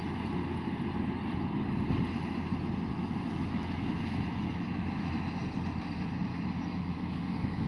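Yanmar AW70 combine harvester's diesel engine running steadily as it harvests lodged rice: an even, low drone without breaks or changes.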